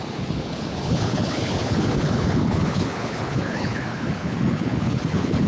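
Small waves breaking on a sandy beach, a steady rush of surf, with wind buffeting the microphone.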